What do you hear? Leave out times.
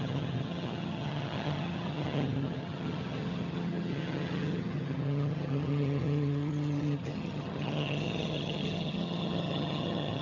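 Lamborghini Aventador's V12 engine revving at low speed as the car pulls away, its pitch rising and dipping several times.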